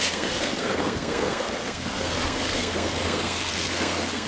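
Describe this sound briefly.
Steady rushing noise of wind buffeting the camcorder microphone as the camera moves down a snowy slope.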